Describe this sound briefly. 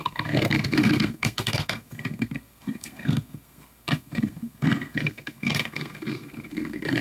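Pink plastic diamond-painting pen scraping and tapping across the rows of faceted drills on a finished diamond painting: faint, irregular crackly scratching strokes with scattered sharp clicks.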